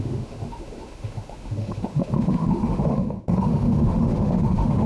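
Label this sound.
water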